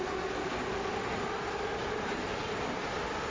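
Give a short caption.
Metro train pulling out of the station: its traction motors whine, rising slowly and steadily in pitch as it gathers speed.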